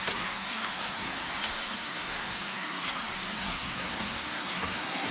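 Steady rushing hiss of a small mountain river running over stones, with a few faint ticks.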